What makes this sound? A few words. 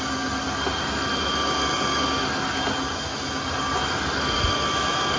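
floor cleaner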